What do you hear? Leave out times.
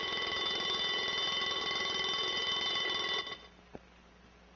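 Mechanical bell alarm clock ringing steadily.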